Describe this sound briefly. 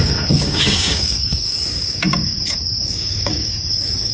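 Insects trilling in one high, unbroken tone, with a few faint knocks.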